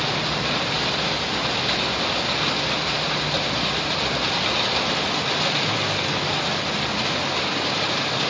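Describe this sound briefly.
Heavy monsoon rain pouring steadily onto flooded paving and a pool, an unbroken hiss of falling water.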